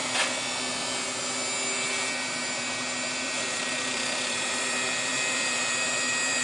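Sparx electric skate sharpener running steadily while sharpening a skate blade, a constant motor hum with a high whine. A single light click sounds just under half a second in.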